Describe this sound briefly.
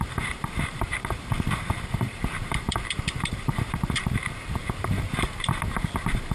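A horse being ridden on a dirt racetrack, heard from a rider's chest-mounted camera: a steady stream of irregular clicks, knocks and rustling from hooves, tack and the camera mount jostling.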